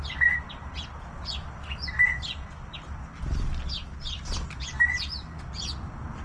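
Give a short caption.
Small songbirds, house sparrows among them, chirping with many short high chirps throughout.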